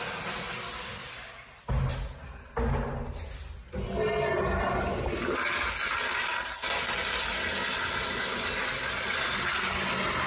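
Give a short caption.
Wall-hung Toto 1.6 gpf toilet flushed by its manual flushometer valve: two knocks.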